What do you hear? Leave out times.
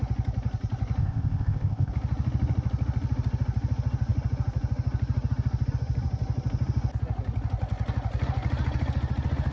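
Motorcycle engine running steadily under way, a continuous low, fast-pulsing note heard from the rider's seat.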